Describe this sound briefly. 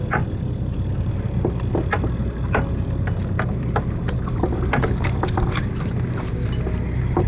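Boat engine running steadily as a low hum, with scattered small clicks and knocks through it.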